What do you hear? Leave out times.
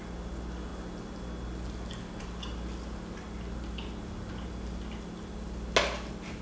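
Eating sounds: a metal spoon scraping and clinking against a glass bowl of chicken and rice, with wet chewing and mouth sounds.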